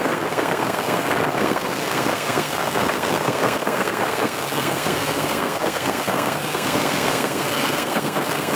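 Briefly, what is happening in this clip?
Drone in flight, heard from the camera it carries: steady propeller and motor noise with wind rushing over the microphone and a faint high whine.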